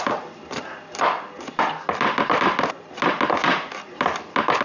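Chef's knife chopping garlic cloves on a wooden cutting board: a string of uneven knife strikes, coming in quick runs from about two seconds in as the garlic is minced.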